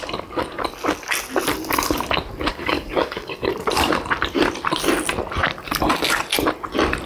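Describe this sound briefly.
Close-up eating sounds: biting and chewing of fried pork chop eaten by hand, a steady run of short wet clicks and crunchy bites.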